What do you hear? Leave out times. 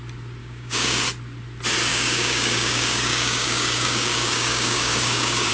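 Water spraying from a sprayer wand onto worm-bin bedding.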